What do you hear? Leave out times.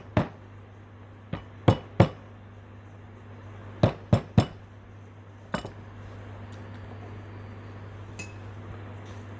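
A pestle pounding pieces of fresh ginger flat on a wooden cutting board.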